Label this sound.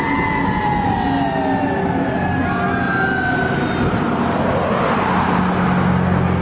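siren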